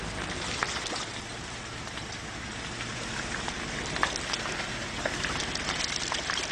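Truck tyres churning slowly through thin, soupy mud: a steady wet sloshing, with many small spatters of mud flicking against the wheel well and body.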